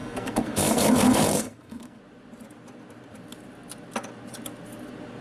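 Pneumatic air hammer with a flat chisel bit rattling against a laptop motherboard for about a second, chipping the ICs off the board. Scattered light clicks and taps follow.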